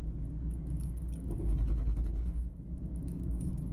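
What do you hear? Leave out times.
Road and engine noise heard inside a moving car: a steady low rumble with a faint high rattle on top, broken by a few thumps.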